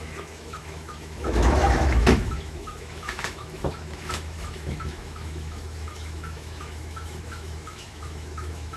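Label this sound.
ticking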